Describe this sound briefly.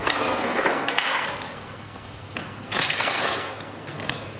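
Steel tie-down chains clanking and rattling against each other and the coil as they are pulled through and laid over a steel coil, in about four jangling bursts with sharp clinks between.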